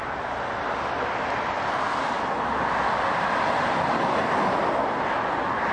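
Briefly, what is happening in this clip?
Road traffic of lorries and cars passing: steady tyre and engine noise that swells and fades several times as each vehicle goes by.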